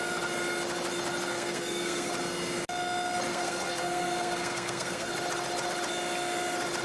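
Steady mechanical hum of a hydraulic forging press's electric motor and pump running, with a brief break about two and a half seconds in.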